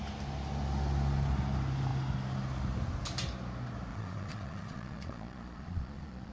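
A motor vehicle's engine running close by on the street, swelling to its loudest about a second in and then slowly fading as it passes. A brief sharp click comes about three seconds in.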